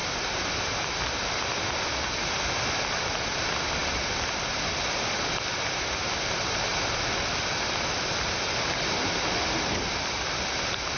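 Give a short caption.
Flood-swollen waterfall pouring over rocks: a loud, steady, dense rush of water.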